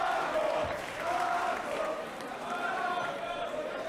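Crowd noise from a hall audience: many voices talking and calling out at once, dying down over the few seconds.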